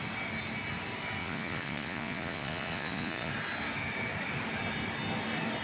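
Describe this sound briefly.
Glass CNC edging machine at work: the spindle's grinding wheel running along the edge of a glass sheet under a water coolant spray, making a steady, dense machine noise.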